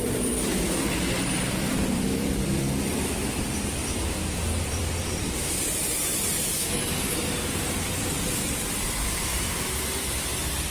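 City street traffic: a steady rumble of passing vehicles with engine hum, most marked in the first few seconds, and a brief hiss about six seconds in.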